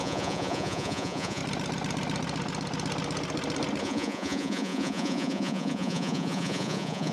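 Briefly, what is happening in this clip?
Matchless G12's freshly rebuilt 650 cc parallel-twin engine running at a fast idle while it warms up from cold.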